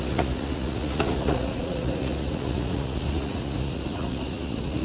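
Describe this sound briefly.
Steady high chirring of insects in dense grassy undergrowth over a low, constant outdoor rumble, with a few faint clicks.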